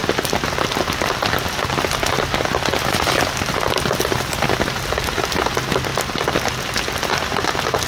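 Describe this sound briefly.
Rain falling on a tarp shelter.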